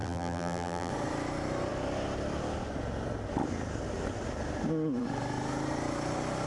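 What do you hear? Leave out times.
Suzuki SV650's V-twin engine running under throttle while the bike is ridden through bends, its pitch slowly rising and falling.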